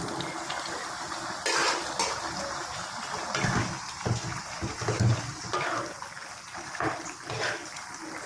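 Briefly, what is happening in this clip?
Food frying in a pan with a steady sizzle, while a metal spatula stirs it and knocks and scrapes against the pan now and then.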